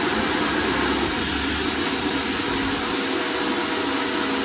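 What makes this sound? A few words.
vacuum cleaner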